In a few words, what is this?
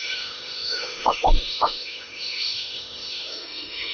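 songbird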